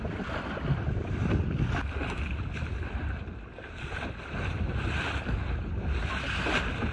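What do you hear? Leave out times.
Wind buffeting the microphone in a heavy, uneven rumble, over choppy water washing around a small sailboat's hull.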